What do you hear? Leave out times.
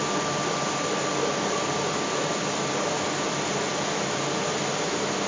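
Electric fan blower running steadily: a loud, even rush of air with a faint steady hum in it.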